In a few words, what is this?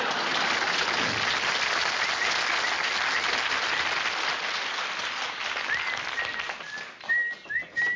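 studio audience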